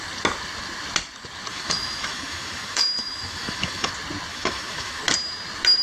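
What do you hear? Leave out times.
Machete chopping side branches off a piece of wood.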